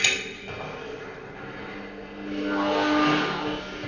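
A tam-tam in an experimental improvisation with acoustic feedback: a sharp hit about a quarter second in, its shimmer dying away, then a shimmering wash that swells and fades in the second half over steady low tones.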